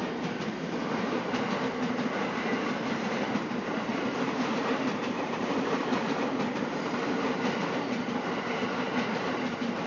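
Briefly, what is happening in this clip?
Electric commuter train running along the platform, a steady loud rumble with wheels clattering over the rail joints.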